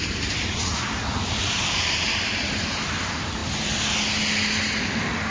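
Rushing noise of a passing vehicle that swells at the start and stays up, with a low steady hum beneath it.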